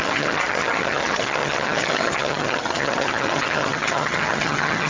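Audience applauding: many hands clapping at once, a dense, steady patter.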